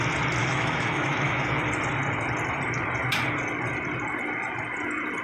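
Chicken and ampalaya simmering in a wok with a little water: a steady bubbling sizzle over a low hum, with one sharp click about three seconds in.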